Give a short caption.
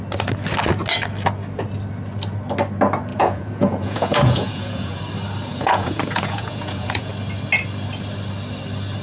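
Kitchen clatter: scattered knocks and clinks of pots, containers and utensils being handled.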